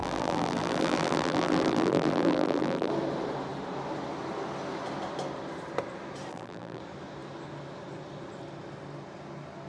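A motor vehicle going past: its noise swells to a peak about one and a half to two and a half seconds in, then fades. Under it a steady low engine hum carries on throughout, and there is a single sharp knock about five and a half seconds in.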